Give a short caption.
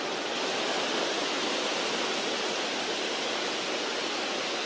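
A steady, even rushing hiss, strongest in the upper range, with no distinct events or changes.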